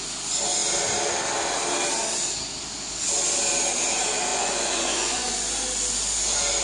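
Vibratory feeder running at 30% controller level, grain hissing and rattling as it streams across the vibrating tray and pours into a sack, over a steady low hum. The flow grows louder about half a second in and again just after three seconds.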